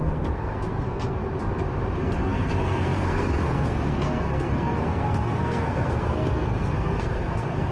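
Wind rushing over the microphone and tyre noise from an electric bike riding along a paved road, with a steady low rumble and light clicks and rattles throughout.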